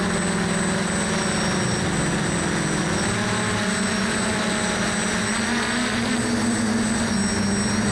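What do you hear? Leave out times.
DJI F450 quadcopter's electric motors and propellers buzzing loudly and steadily, heard from the camera on board the drone.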